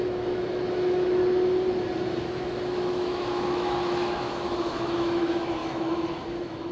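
Jet airliner engines running: a steady whine over a broad rushing noise that swells and eases in loudness. The whine steps up slightly in pitch just after the start.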